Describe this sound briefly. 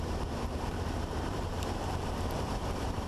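Dual-sport motorcycle engine running slowly, with its even engine tones.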